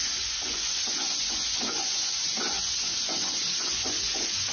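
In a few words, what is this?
frying onions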